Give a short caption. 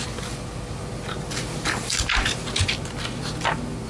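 Parchment paper lining crinkling and rustling in short, irregular crackles as it is peeled away from the sides of a chilled no-bake cheesecake.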